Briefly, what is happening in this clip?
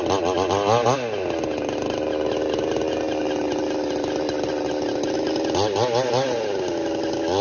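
Gasoline chainsaw mounted in a sliding guide on a chainsaw lathe, cutting into a large wooden log. It revs in short throttle blips.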